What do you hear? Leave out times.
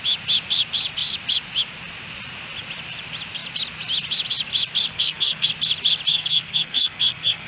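Osprey calling at the nest.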